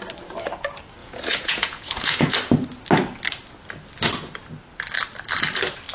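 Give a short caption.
Amber tape being pulled off its roll in short tearing strips and smoothed around a block of 18650 cells, with crinkling as it is pressed down.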